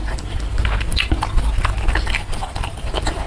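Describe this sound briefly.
Close-miked chewing of food, with irregular crisp crunches and wet mouth clicks.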